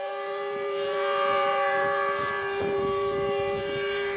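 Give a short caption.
H.O.R. Super-Sirex 15 rotating warning siren sounding a steady full-alert tone at full speed. Its rare 7/10 port ratio gives a two-note chord with an ominous sound.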